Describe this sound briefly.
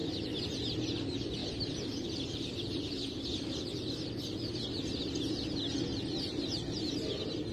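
A large crowd of Cảo-cross chicks peeping together in a dense, unbroken chorus, over a steady low hum.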